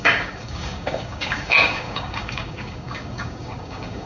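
A young dog's claws ticking on a concrete patio as it trots about, with a few sharp clicks, the loudest about one and a half seconds in.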